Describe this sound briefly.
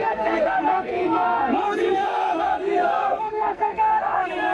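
A large crowd of men shouting in protest, many raised voices overlapping loudly without a break.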